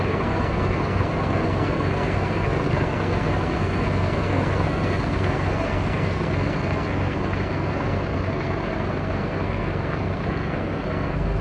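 Heavy vehicle's engine running steadily at idle, a constant low hum.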